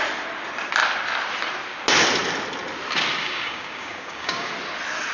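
Two sharp cracks of hockey stick and puck on the ice, about a second apart, the second louder and ringing on through the rink's echo, over a steady hiss of play.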